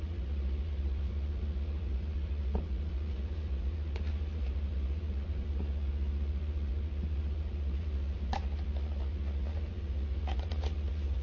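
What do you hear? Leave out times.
A steady low hum.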